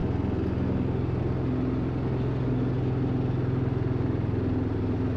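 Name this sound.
lawn mower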